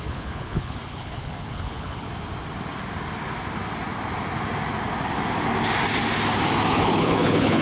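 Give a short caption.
Road traffic, motor vehicles passing.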